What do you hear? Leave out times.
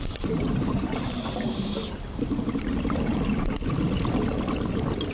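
Scuba diver's breathing through a regulator, heard underwater.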